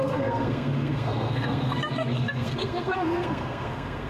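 Indistinct voices of several people over a steady low hum.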